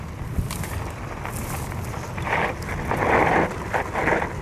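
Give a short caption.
Trek Fuel EX 9.8 27.5 Plus mountain bike rolling down dry dirt singletrack: a low rumble of the oversized tyres and wind on the microphone, growing louder as speed builds.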